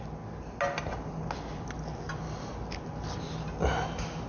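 Stainless steel serving pan and a small metal sauce cup clinking: a ringing clink about a second in, a second one near the end as the pan is set down on the table, and a few light ticks of metal between.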